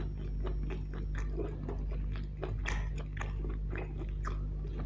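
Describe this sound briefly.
Close-miked eating of chow mein noodles and fried chicken drumsticks: chewing, biting and crunching, with many wet mouth clicks throughout. Under it runs a steady low hum.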